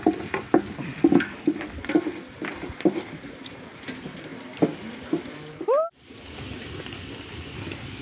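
Chopped onions sizzling as they brown in hot oil in an aluminium pot over a wood fire, with irregular knocks and scrapes of a spoon stirring in the pot. The sound cuts out for a moment about two-thirds of the way through.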